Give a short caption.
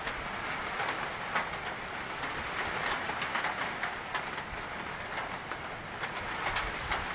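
Typhoon rain falling on a corrugated metal roof: a steady hiss with many scattered sharp drop hits.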